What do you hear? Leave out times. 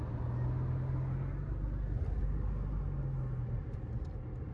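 Car driving, heard from inside the cabin: a steady low engine hum under road and tyre noise.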